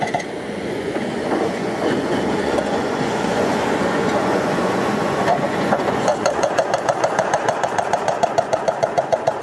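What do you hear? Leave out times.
Heavy earthmoving machinery working rocky ground.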